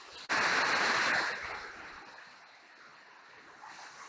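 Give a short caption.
Niagara River gorge rapids rushing steadily, white water pounding over boulders.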